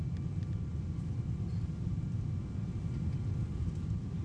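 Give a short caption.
Boeing 777-200ER cabin noise during the climb just after takeoff: a loud, steady, low roar of the engines and rushing air, heard from a window seat by the wing.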